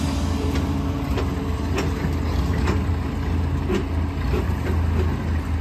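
Rough-terrain forklift engine running steadily under load as it drives up and places a stack of straw bales on a flatbed trailer, with several short knocks about a second apart.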